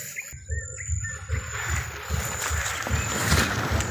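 Footsteps and rustling of leaves and grass as someone pushes through forest undergrowth, with irregular low thuds, growing busier after about two seconds. A few faint bird chirps come in the first second, over a thin steady high tone.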